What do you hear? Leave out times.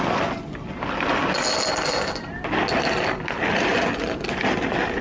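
Plastic snack pouch crinkling as it is opened and tipped.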